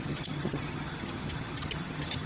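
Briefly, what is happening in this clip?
Kitchen scissors snipping through a small bluegill's head, with a small knife scraping scales off the fish: a scatter of short crisp snips, clicks and scrapes, irregular, over a steady low hum.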